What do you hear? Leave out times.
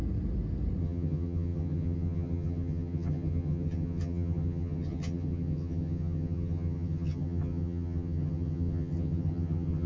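Steady low rumble of an Airbus A320's engines and airflow heard inside the cabin.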